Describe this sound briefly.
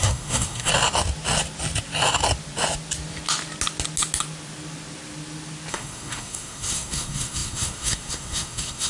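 Pressed eyeshadow being scraped and crumbled out of its palette pans with a pointed tool: a long run of small clicks, scratches and crunches.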